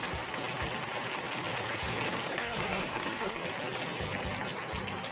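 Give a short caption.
Squid and bell peppers sizzling and simmering in sauce in a frying pan on a gas burner, a steady hiss.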